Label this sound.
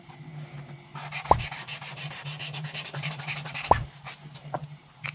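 marker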